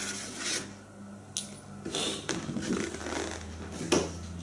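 A hand rubbing and sliding over a paper target on a table, in a few short rustles, with a sharp click about four seconds in.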